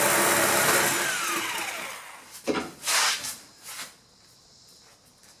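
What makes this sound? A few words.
reciprocating saw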